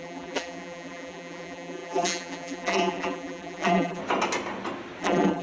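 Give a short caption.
Headlight bucket of a 1981 Chevy C10 being worked onto its adjusters.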